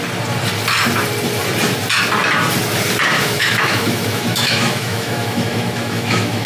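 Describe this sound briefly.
Noodles being stirred and tossed in a frying pan over a gas burner, with a metal utensil clinking and scraping against the pan at irregular moments while the sauce sizzles. A steady low hum runs underneath.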